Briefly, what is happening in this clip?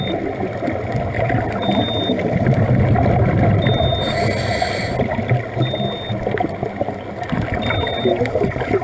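Scuba regulator breathing heard underwater.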